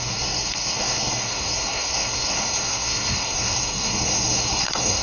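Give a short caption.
A steady high-pitched chirring chorus outdoors, with a few sharp clicks.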